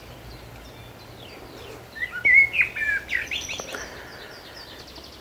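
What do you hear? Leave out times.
Wild birds singing, with quick chirping and twittering phrases in two clusters over a faint steady outdoor background.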